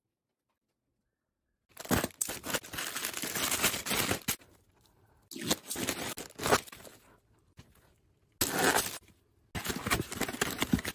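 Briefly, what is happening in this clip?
Crinkling and rustling of plastic packaging and handling of plastic household items, in several bursts separated by short gaps, with a few sharp clicks among them.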